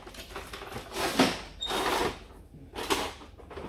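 A pencil scratching on wood in four or so short strokes, under a second apart.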